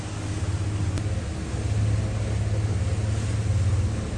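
Twin outboard motors running with a steady low drone.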